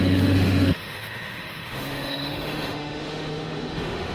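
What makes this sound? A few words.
armoured vehicle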